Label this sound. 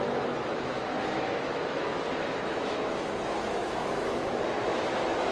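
race car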